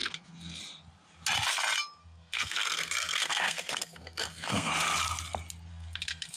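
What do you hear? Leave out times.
Creek gravel being dug up for a gold-panning sample: stones clinking and knocking together, with repeated rough scraping bursts as the gravel is scooped.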